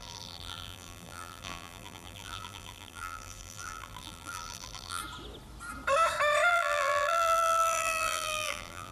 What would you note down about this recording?
In Aizier near the Seine river, there's a garden where poultry is shouting unbridled ! This bucolic place is rural and it's relaxing.